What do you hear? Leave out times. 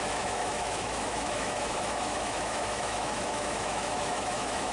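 Diesel railcar heard from inside the carriage, its engine running with a steady low drone as it pulls away.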